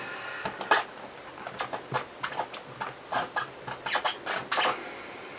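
Hands pressing and tapping on the clear acrylic plate of a stamping press tool as a rubber stamp is pushed onto card: a string of light clicks and taps, with a short rubbing scrape near the end.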